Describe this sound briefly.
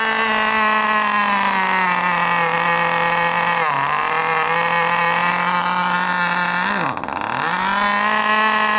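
K&B vintage two-stroke nitro outboard running on a test stand, water-cooled from a garden hose, loud and high-pitched. Its speed keeps sagging and picking back up while the needle valve is tuned, having been set way too rich.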